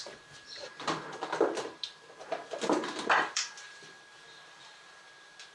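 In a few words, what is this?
paint tubes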